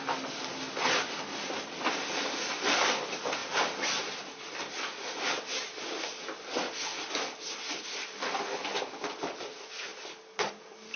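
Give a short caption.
Fabric and gear rustling and rubbing as items, among them a seat or sleeping pad, are handled and stuffed into a backpack, in an uneven run of scrapes and soft knocks.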